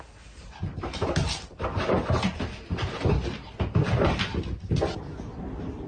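A Chihuahua playing with a stuffed cat toy on rugs and a wooden floor: irregular bursts of scuffling and knocking for about four seconds, dying down about four and a half seconds in.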